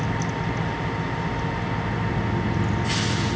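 BNSF ES44C4 diesel-electric locomotive, a GE GEVO-12 V12, running as it approaches with a steady low rumble. A burst of hiss starts about three seconds in.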